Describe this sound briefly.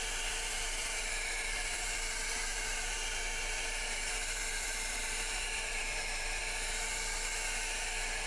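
Handheld hot-air blower switched on and running steadily.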